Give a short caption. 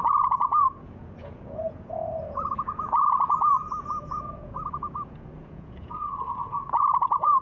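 Zebra dove (perkutut) singing.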